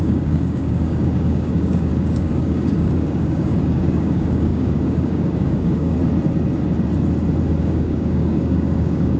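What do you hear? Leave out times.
Cabin noise of a Boeing 737-700 climbing after takeoff, heard from a window seat over the wing: the steady, low-pitched noise of its CFM56-7B turbofans and the rushing airflow, with a faint steady hum on top.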